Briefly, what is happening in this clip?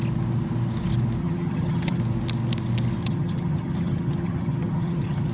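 Domestic cat purring steadily, a low, fast pulsing hum, while it suckles the fur of a shaggy rug, with scattered small clicks from its mouth working the fur.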